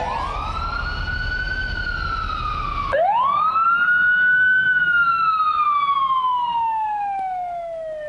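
Siren wailing in two long cycles, each rising quickly then sliding slowly down. The first is cut off about two and a half seconds in by the next rise, and a low rumble beneath it stops there too.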